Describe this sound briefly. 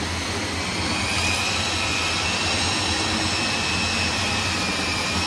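Electric hand mixer running steadily, its beaters whirring through cake batter in a glass bowl.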